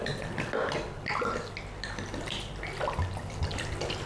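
Red wine being poured from a bottle into a slow cooker, glugging and splashing into the stew in irregular gurgles.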